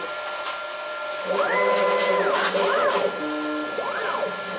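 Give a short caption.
CNC mill's stepper motors whining as it drags a carbide scribe through the copper of a PCB at 1000 mm/min.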